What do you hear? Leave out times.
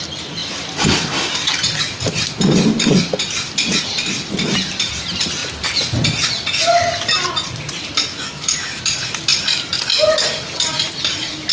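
A knife cutting and scraping at a whole fish's head and gills while it is cleaned, a dense run of small scratches and clicks with an occasional clink of metal.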